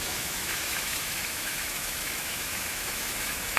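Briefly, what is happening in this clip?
Whole doctor fish sizzling on a hot metal plate over a wood fire, a steady hiss that slowly fades, with a couple of faint clicks.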